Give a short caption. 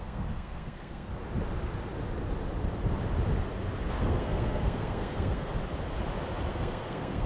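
Ocean surf breaking and washing up on a cobble beach in a steady rush, with wind buffeting the microphone.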